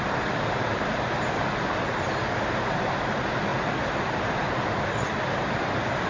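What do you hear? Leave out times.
Steady rush of a shallow river flowing around stepping stones.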